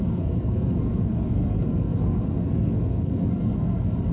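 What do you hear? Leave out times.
Steady cabin rumble inside a Boeing 737-800 on approach: the engines and the air rushing past the fuselage make a loud, even, low-pitched roar with faint steady hums.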